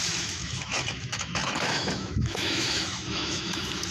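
Handling noise from unpacking a stainless-steel stove: plastic wrapping rustling with scattered clicks, a sharp knock a little under two seconds in and a dull thump shortly after.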